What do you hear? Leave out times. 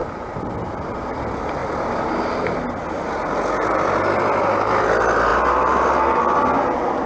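Wind buffeting a bicycle-mounted microphone while riding, with road traffic going by.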